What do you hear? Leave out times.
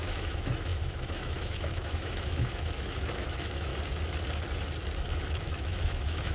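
Heavy rain on a car's windscreen and roof, heard from inside the cabin over the steady low rumble of the car driving on wet road.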